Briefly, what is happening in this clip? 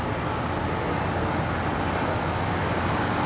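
Steady road traffic noise from cars crossing a bridge, growing gradually louder.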